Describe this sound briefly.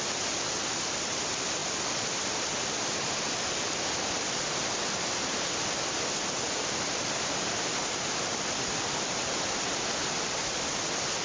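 Mountain torrent rushing over boulders: a steady, even rush of white water with no change.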